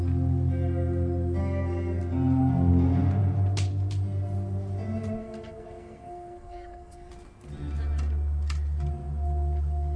Camp Exodus - Balz is playing the tapes at the Camp Exodus
camp exodus is a performative architecture, a temporary laboratory, an informative space station in the format of a garden plot.
orientated on the modular architectures and "flying buildings", the camp exodus compasses five stations in which information can be gathered, researched, reflected on and reproduced in an individual way. the camp archive thus serves as a source for utopian ideas, alternative living concepts, visions and dreams.
Balz Isler (Tapemusician) was invited to experiment with Gordon Müllenbach (Writer).
Berlin, Germany, 15 August, 15:15